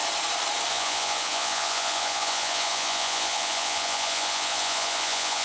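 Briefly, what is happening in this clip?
Pressure washer running steadily.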